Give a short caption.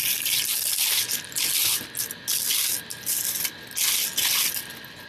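Packaging rustling and crinkling in irregular bursts as an item is pulled out of a cardboard shipping box and unwrapped.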